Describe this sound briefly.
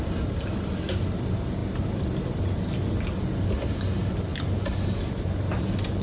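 A person chewing and eating potato wedges, with scattered short mouth clicks, over a steady low hum.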